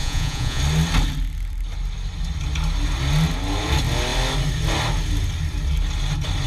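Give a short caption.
Demolition derby vehicle's engine heard from inside its stripped cab, revving up and down again and again over a constant low rumble.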